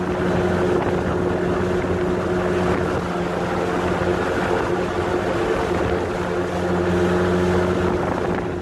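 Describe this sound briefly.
Motorboat engine running steadily under way, with wind buffeting the microphone.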